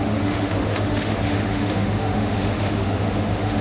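A steady low hum from a running electric motor, with a light hiss over it and a few faint clicks of handling in the first half.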